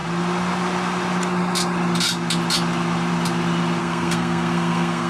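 Microwave oven switching on and running with a steady electrical hum. Scattered sharp snaps sound over it, most around one and a half to two and a half seconds in, as the dead 6SA7 vacuum tube inside starts to arc and glow.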